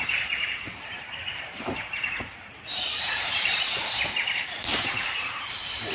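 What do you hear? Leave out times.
Birds calling in open bushland over a quiet outdoor background, with a few sharp knocks.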